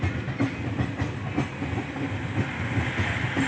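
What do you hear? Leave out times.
Diesel-electric multiple unit (DEMU) passenger train passing close by, with a continuous clickety-clack of coach wheels over the rail joints.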